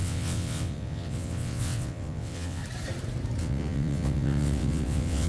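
Thin plastic bags crinkling and rustling as puffed corn sticks are handled and dropped into them, over a steady low rumble.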